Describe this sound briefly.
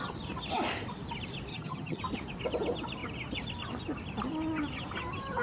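A flock of free-range chickens clucking and peeping as they are hand-fed.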